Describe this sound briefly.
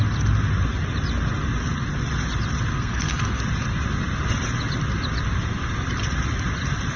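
Steady low background rumble with a faint hiss, and a few faint soft ticks.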